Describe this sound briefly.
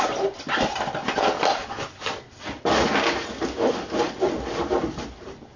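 A sealed box of trading cards being opened by hand: scratchy rustling and scraping of cardboard and wrapping, broken by a few sharp clicks.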